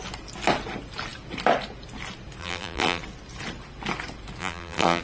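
A metal spoon stirring potato salad in a plastic bowl: soft mixing between four sharp knocks of the spoon against the bowl, roughly a second or more apart.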